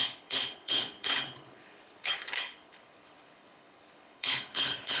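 Hammer striking a steel bicycle spanner fitted on the bottom bracket locknut, to loosen the nut: sharp metallic clanks with a ringing note. Four quick blows, two more about two seconds in, a pause, then another run of blows near the end.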